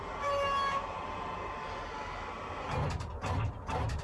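Electric power lift bed (LCI Toscana) run from its wall switch: a short whine about half a second in, then faint motor hum and a few soft knocks near the end as the platform rises.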